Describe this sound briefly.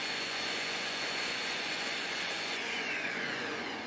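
After a few glassy clinks, a countertop blender starts and runs at full speed, crushing frozen banana, pineapple, spinach and ice into a smoothie: a steady loud grinding noise with a high whine on top.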